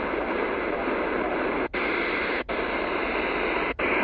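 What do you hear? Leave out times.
Static hiss from a portable medium-wave AM receiver tuned between stations.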